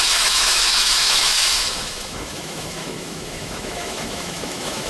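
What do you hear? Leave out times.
Tofu frying in hot oil in a pan.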